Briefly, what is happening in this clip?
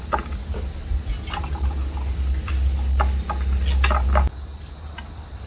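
Hand-plucking feathers from a scalded broiler chicken in a metal basin: scattered small clicks and soft tearing sounds.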